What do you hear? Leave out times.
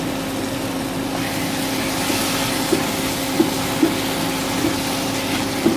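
Tomato-onion masala sizzling in a nonstick wok as yogurt is stirred into it with a spatula.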